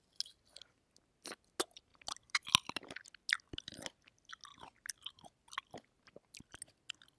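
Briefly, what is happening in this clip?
Close-miked chewing of juicy fresh cherries.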